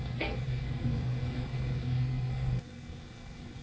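A steady low mechanical hum that drops away about three seconds in. A single brief rising sound comes about half a second in.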